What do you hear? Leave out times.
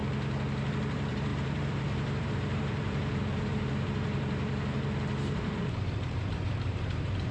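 Frick sawmill's big circular saw, driven by a 100-horsepower power unit, ripping a basswood log into a cant.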